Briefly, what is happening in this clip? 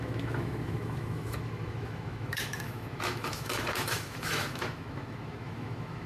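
A sliding window clicking and rattling as it is slid shut and latched.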